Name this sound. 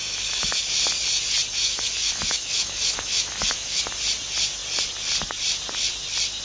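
hiss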